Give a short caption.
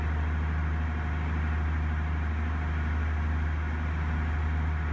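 Steady low drone of a small car ferry's diesel engine running underway, with the wash of the churning wake.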